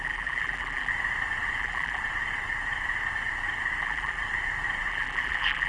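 Sound-decoder recording of an Alco 244 twelve-cylinder diesel idling, played through the small speaker of an HO-scale Atlas RS-1 model locomotive; a thin, tinny, steady drone. A brief click comes near the end.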